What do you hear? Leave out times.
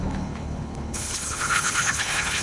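Compressed air hissing loudly in long bursts with sharp starts and stops.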